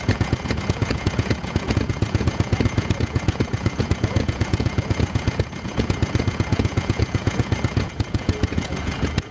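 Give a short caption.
Small hopper-cooled stationary engine running steadily, its exhaust beating in a fast, even rhythm as it drives a flat belt.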